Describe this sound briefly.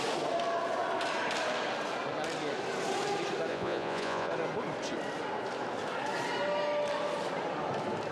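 Roller hockey play in a sports hall: sharp knocks of sticks on the ball and of the ball against the boards, with the clatter of skates, over spectators' shouting and cheering.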